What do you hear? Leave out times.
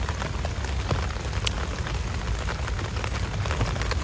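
Heavy rain falling steadily on foliage and the ground, an even hiss of rain with scattered sharp drop ticks.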